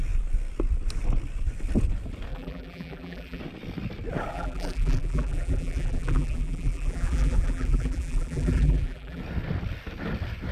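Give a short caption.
Mountain bike descending a dry, rocky dirt trail: wind buffeting the microphone over the tyres crunching and the bike knocking and rattling over bumps.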